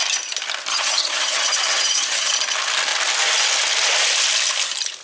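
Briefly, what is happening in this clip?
Dry ziti pasta rattling and clattering as it pours out of a cardboard box into a pot of boiling water.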